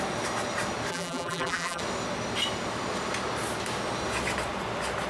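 Kalam dip pen scratching across notebook paper in short, separate strokes of ink calligraphy, with one slightly louder tick about two and a half seconds in.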